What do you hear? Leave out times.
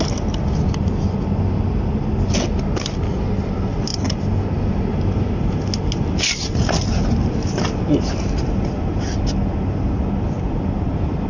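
Scattered small clicks and scrapes of fishing tackle being handled, over a low steady background hum.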